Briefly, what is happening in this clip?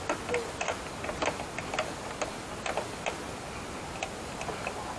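Rubber door weatherstrip being pulled off its metal flange by hand: a string of small clicks and snaps.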